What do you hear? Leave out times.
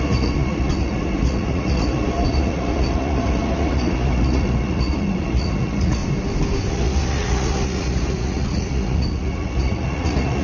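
Vande Bharat electric trainset running on the track.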